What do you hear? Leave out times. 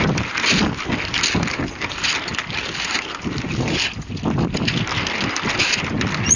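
Wind buffeting the microphone: an uneven low rumble and rush that swells and dips in gusts.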